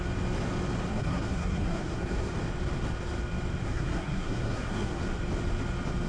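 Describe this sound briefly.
BMW S1000RR inline-four engine running at riding speed, heard with heavy wind rush over the microphone.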